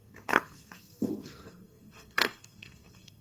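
Paper tearing: the perforated side edge of a Google AdSense PIN mailer being ripped off in three short pulls about a second apart, with light paper rustling between.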